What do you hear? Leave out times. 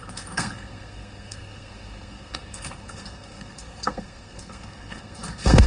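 Budgerigar cracking seed and tapping its beak in a steel feed cup: faint, scattered small clicks.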